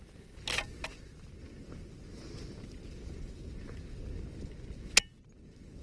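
Wind rushing over the microphone and trail rumble from a mountain bike riding fast along forest singletrack. Two sharp knocks come about half a second in, and a louder one near the end, after which it briefly goes quieter.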